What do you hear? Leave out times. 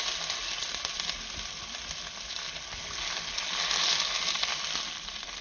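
Water poured into hot desi ghee in an iron kadhai.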